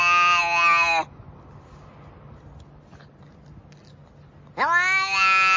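Domestic cat meowing: a long meow that ends about a second in, then, after a pause of a few seconds, another long meow that rises sharply in pitch at its start.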